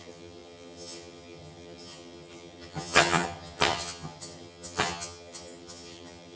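A spoon knocking and scraping against a stainless steel saucepan while batter is stirred: a few quiet seconds, then a run of sharp knocks, about six in three seconds.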